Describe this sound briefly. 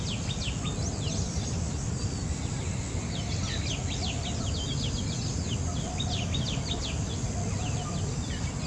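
Marsh ambience: a steady high insect drone with many quick chirps from small birds, over a low steady background hum.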